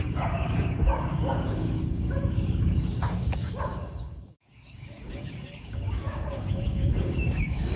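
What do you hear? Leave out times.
Rural nature ambience: a steady high chorus of insects with scattered bird calls over a low rumble.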